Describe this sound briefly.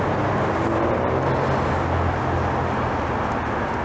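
Steady rumble of road traffic.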